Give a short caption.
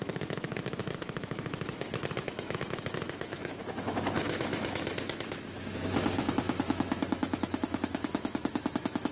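Rapid automatic gunfire, blank rounds fired in long bursts throughout.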